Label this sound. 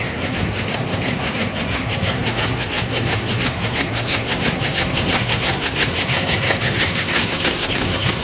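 ornithopter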